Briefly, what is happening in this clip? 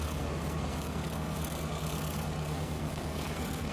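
Truck engine drone heard from inside the cab of a gravel truck driving on a wet road, steady.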